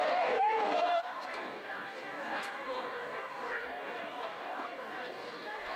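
Arena crowd noise after a made three-pointer, cutting off abruptly about half a second in. It gives way to faint arena sound with distant voices and a basketball bouncing on the hardwood court.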